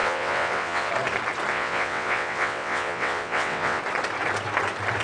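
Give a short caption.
Audience applauding at the close of a speech: steady, dense clapping with no let-up.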